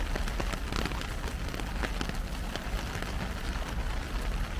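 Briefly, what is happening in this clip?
Heavy rain falling on an umbrella overhead: a steady hiss with many sharp drop hits scattered throughout, over a steady low rumble.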